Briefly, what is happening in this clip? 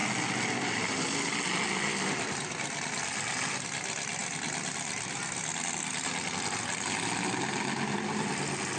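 Several demolition derby car engines running at once, revving up and down as the cars push and ram one another.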